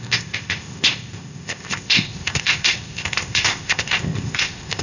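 Sleeved trading cards being handled and set down on a playmat: a run of irregular sharp clicks and taps, the loudest about two seconds in.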